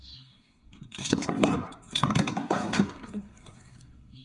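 Speaker and speaker grill clinking and clattering against a metal saucepan as they are handled and lifted out of it: a quick run of clinks from about a second in to about three seconds in.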